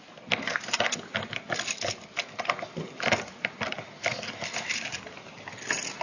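Irregular metallic clicks and rattles: keys being handled at a holding-cell gate and its lock.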